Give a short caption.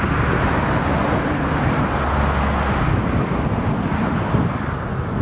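Claas Jaguar 970 forage harvester running under load, chopping whole-crop cereal for silage, with the tractor hauling the trailer alongside.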